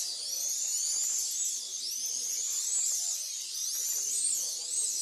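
Several 1/32-scale slot cars racing, their small electric motors whining loudly and overlapping, each pitch rising as a car speeds up and dropping as it brakes for the corners.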